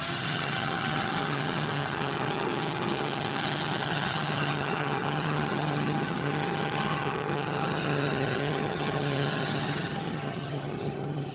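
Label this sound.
snowcat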